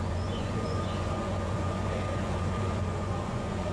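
Steady low rumble of a train, with a thin steady tone above it and faint short high chirps.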